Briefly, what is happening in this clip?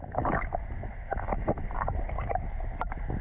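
Water sloshing and hissing at the surface as the camera is lowered in.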